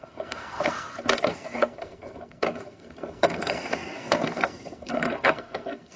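A hand wrench working the hold-down bolts of a wooden drill press table top, loosening them with repeated ratcheting clicks and metal scrapes, about one stroke a second.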